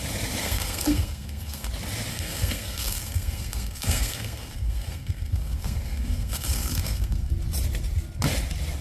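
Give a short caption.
Machete chopping and trimming sugarcane stalks: irregular sharp chops, with the crackle and rustle of dry cane leaves being crushed and pulled aside.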